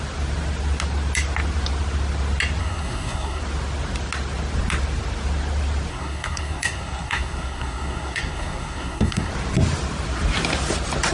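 Sharp clicks of the push buttons on a handheld gate remote control being pressed, about a dozen at irregular spacing. Near the end come two duller knocks of plastic remotes being set down on a table.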